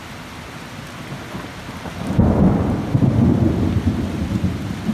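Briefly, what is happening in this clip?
Steady rain falling throughout.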